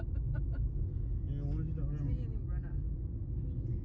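Inside a moving car: the steady low rumble of engine and road noise, with voices talking over it. A quick run of short ticks sounds in the first second.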